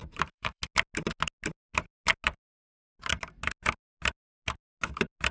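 Keys being typed on a computer keyboard: a couple of dozen single clicks at an uneven pace, in two runs with a short pause near the middle.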